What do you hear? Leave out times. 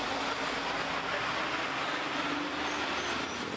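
Busy city road traffic: engines of buses and cars running and passing over steady road noise, with engine pitch rising and falling.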